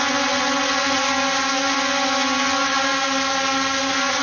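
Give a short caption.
DJI F550 hexacopter's six electric motors and propellers droning steadily in flight, heard from the camera it carries. The pitch of the drone shifts slightly several times as the motors change speed, over a constant thin high whine.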